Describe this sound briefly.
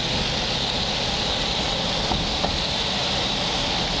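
Steady road noise inside a moving vehicle: engine hum under the rush of tyres on the road.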